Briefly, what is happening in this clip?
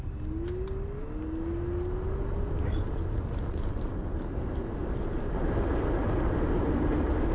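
Ninebot G30P electric kick scooter riding along a paved path: steady wind buffeting and tyre rumble, with the motor's whine rising in pitch as the scooter speeds up, several times. A few sharp knocks from bumps in the path.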